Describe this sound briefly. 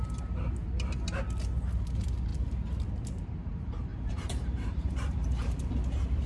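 A dog moving on concrete.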